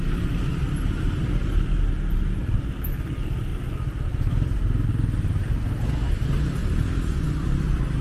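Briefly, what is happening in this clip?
City street traffic: cars and motorcycles passing, with a steady low rumble of engines and tyres.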